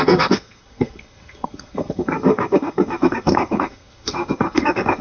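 Fast back-and-forth rubbing strokes, about eight a second, scuffing the metal end cap of an 18650 lithium-ion cell clean so that solder will take. The rubbing stops about half a second in, starts again about halfway through, pauses briefly and carries on.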